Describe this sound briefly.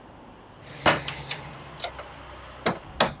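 Oscillating multi-tool sawing through a wooden roof counter-batten.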